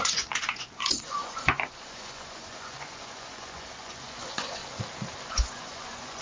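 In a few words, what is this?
cooking pan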